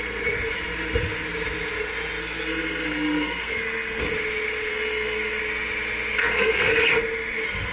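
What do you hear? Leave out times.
A flatbed tow truck runs with a steady mechanical hum.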